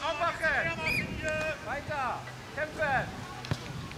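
Children's voices shouting and calling out across a football pitch, several short high-pitched calls one after another. A sharp thud comes at the very start, and a fainter knock comes near the end.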